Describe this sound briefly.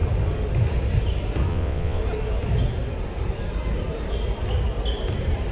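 Several basketballs bouncing on a hardwood gym floor, with short sneaker squeaks, over the steady chatter of a crowd in a large, echoing gym.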